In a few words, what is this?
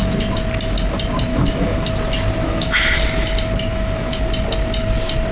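stepper motor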